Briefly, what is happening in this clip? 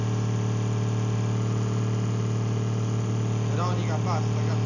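A loud, steady low hum with a few higher overtones, unchanging throughout.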